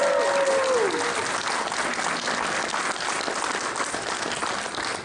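Audience applauding, with a long held cheer over the clapping that falls away about a second in.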